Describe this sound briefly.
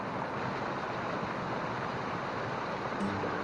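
Small waterfall rushing steadily over boulders into a pool.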